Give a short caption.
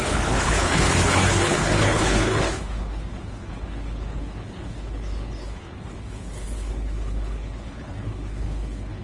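Motor traffic: a steady low rumble.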